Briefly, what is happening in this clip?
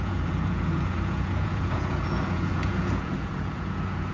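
Hydraulic excavator's diesel engine running steadily under work.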